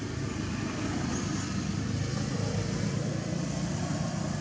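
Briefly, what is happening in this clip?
Steady low rumble with a hiss above it, even throughout, with no distinct events.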